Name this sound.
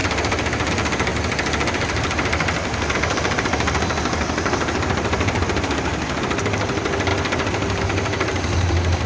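boat engine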